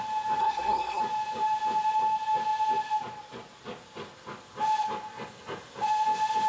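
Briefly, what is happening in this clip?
Steam locomotive whistle blowing the grade-crossing signal: long, long, short, long, over the rapid chuffing of the engine working.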